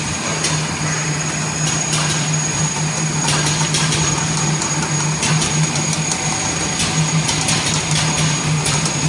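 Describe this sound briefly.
TPU membrane fabric laminating machine running: a steady motor hum with a thin high whine over it, and frequent irregular clicks and ticks from the rollers and mechanism.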